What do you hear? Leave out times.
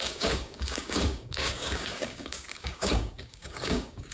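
Thick slime mixed with clay being kneaded, squeezed and stretched by hand, giving runs of dense small clicks and pops as air pockets in it burst and the dough-like mass tears.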